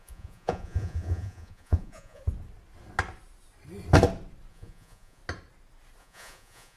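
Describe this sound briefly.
Aluminium crankcase halves of a 1964 Norton Atlas engine being worked apart on a wooden workbench: irregular sharp knocks.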